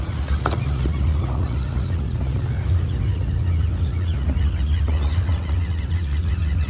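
Birds calling over and over in short chirping notes, thickest from about three and a half seconds in, over a steady low rumble.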